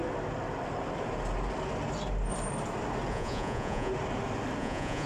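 Steady low background rumble with a few faint soft clicks of a person chewing noodles with her mouth closed.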